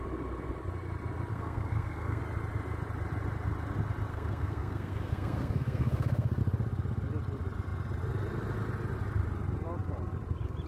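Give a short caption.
Motorised two-wheeler engine running while riding, with wind noise on the microphone.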